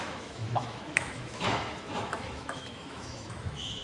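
A table tennis ball clicking sharply against paddle and table, about seven irregularly spaced ticks.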